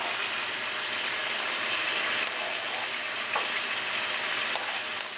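Steaks sizzling as they cook: a steady hiss with a few faint ticks.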